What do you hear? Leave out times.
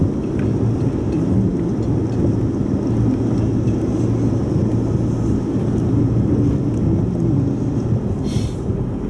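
Four-wheel-drive's engine and tyre noise heard inside the cabin while driving a dirt track.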